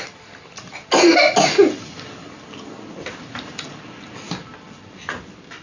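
A man coughing: one short cough just after the start, then a louder double cough about a second in. Faint clicks of eating follow.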